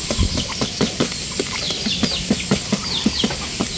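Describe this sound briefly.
Quails pecking grain off cardboard and bare ground.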